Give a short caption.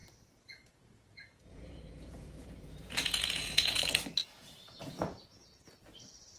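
Kitten scuffling with a stuffed toy.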